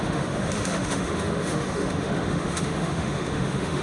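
Steady room hum from ventilation, with a few soft crinkles of a paper sandwich wrapper being handled.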